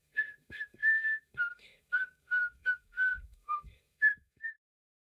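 A whistled tune of short, separate notes at about three a second, the pitch stepping up and down, with a low thump near three and a half seconds in. The tune stops a little after four and a half seconds in.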